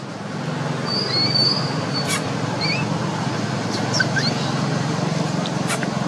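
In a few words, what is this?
animal chirps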